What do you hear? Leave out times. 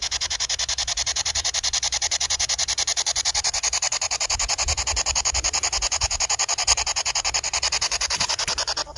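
Spirit box (ghost box) sweeping through radio stations: a rapid, even chopping of static hiss.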